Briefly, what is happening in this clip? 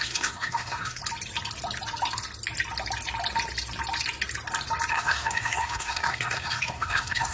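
Water running from a kitchen tap, splashing into cupped hands and a steel sink while a small songbird is bathed.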